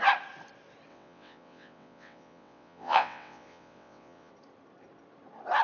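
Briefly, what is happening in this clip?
Small dogs barking in short, sharp yaps while playing chase.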